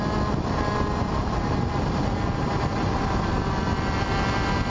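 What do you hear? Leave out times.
TM KZ10B 125cc two-stroke shifter kart engine heard on board at racing speed. Its revs climb again and again and fall back sharply as it shifts up through the gears, and run down in a few stretches under braking and downshifts.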